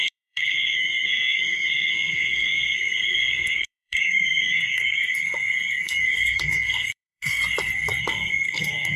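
Steady, high-pitched chirring of night insects, cutting out to silence three times for a fraction of a second. A scattering of faint clicks and taps in the second half.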